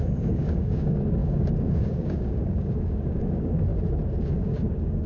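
Chevrolet pickup truck's engine running steadily with a low drone as the truck pushes snow with its V-plow.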